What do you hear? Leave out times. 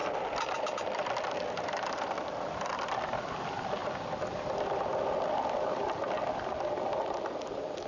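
A run of small balls rolling down a rain-gutter track, a steady rumble with clicks as they knock together.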